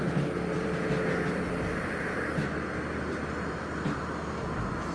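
Peterbilt semi truck's diesel engine idling, a steady low rumble with a broad hiss over it.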